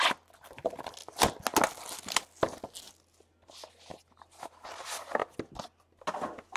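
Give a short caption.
Trading cards and a cardboard hobby box being handled on a mat: irregular scrapes, taps and rustles of card stock and cardboard.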